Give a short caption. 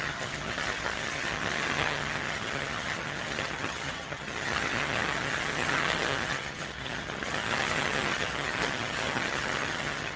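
Windstorm gusts buffeting torn polyethylene greenhouse sheeting: a loud, continuous rushing and flapping that swells and eases with each gust, with heavy wind noise on the microphone.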